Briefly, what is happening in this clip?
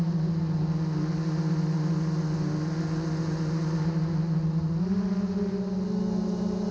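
GoPro Karma quadcopter's motors and propellers humming steadily, heard close up from the drone's own camera.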